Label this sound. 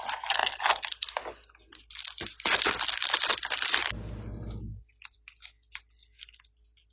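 plastic wrapper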